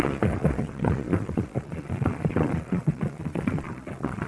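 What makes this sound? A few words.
horse hooves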